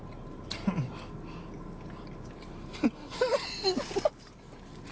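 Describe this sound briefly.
A person biting into and chewing a flaky beef patty, the paper bag crinkling, over a steady low hum inside a car.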